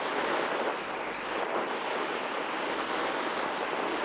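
Airflow rushing over the onboard camera's microphone on a Cularis glider in flight, a steady hiss with no motor tone heard, dipping slightly about a second in.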